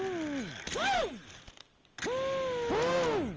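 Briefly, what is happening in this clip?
Small FPV whoop drone's brushless motors and propellers.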